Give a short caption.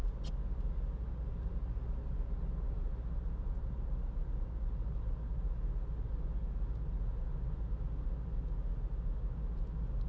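Steady low rumble inside the cabin of a Kia Optima SW with a 1.7 CRDi four-cylinder turbodiesel, driving at a steady pace: engine and tyre noise, with a few faint ticks.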